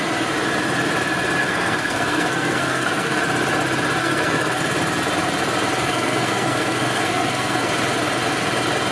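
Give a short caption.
1999 Yamaha G16 golf cart's gas engine running steadily just after starting.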